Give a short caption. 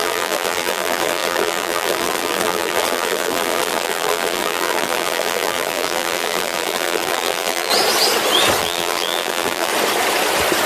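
Waterfall: rushing water as a steady, even noise that shifts abruptly in tone a few times.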